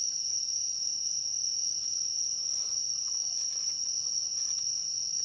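Steady chorus of night insects, one continuous high-pitched tone with fainter higher and lower bands, unbroken throughout.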